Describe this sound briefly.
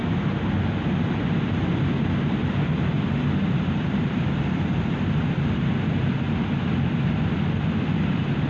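Ferry's engines droning steadily under the rushing of its churning wake, heard from the open stern deck.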